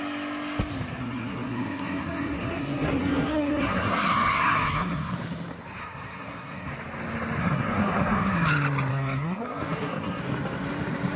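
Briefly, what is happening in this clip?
VY Commodore V6 ute doing a burnout: the engine is held at high revs while the rear tyres spin and squeal.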